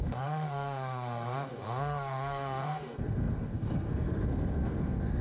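A chainsaw running at high revs for about three seconds, its pitch dipping once midway and climbing back. Before and after it, wind buffets the microphone.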